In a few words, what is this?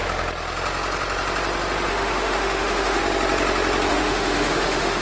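tractor engine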